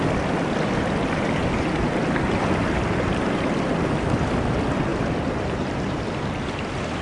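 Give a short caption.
Shallow river water rushing over rocks in a riffle, a steady wash of noise, with wind buffeting the microphone now and then.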